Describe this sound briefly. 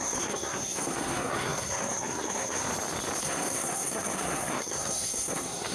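Passenger train running at speed, heard from on board: a steady rush of wheel rumble and rail clatter with wind buffeting the microphone.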